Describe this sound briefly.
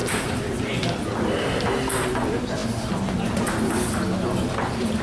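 Hall ambience with a steady murmur of distant voices and a few isolated sharp clicks of a table tennis ball; no rally is being played.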